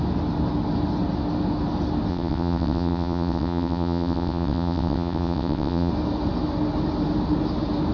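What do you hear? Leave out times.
Steady hum inside an electric multiple-unit train carriage.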